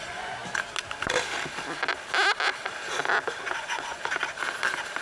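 Water splashing and slapping against the bow of a slow-moving boat in irregular bursts, with scattered clicks; the loudest splashes come about two to three and a half seconds in.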